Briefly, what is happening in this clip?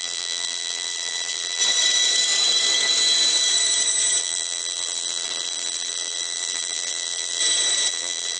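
Bandsaw running with its blade cutting through a thick block of wood: a steady high whine over the hiss of the cut.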